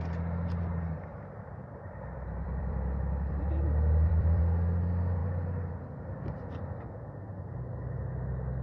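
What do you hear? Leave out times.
Semi-trucks running past on the highway.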